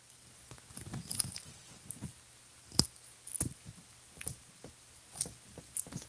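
Baby Sulcata tortoises biting and tearing kale leaves: faint, irregular crunches and crackles, mixed with the rustle of kale leaves being handled. One sharper click comes a little past two and a half seconds in.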